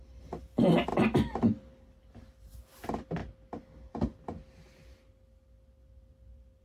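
A man coughing in a short, loud burst of several quick coughs about half a second in, followed by a few fainter throat sounds. A faint steady tone hums underneath.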